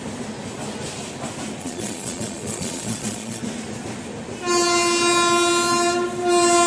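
Railway station platform din, then a train horn sounds about four and a half seconds in: one long blast followed at once by a shorter one, each a single steady pitch.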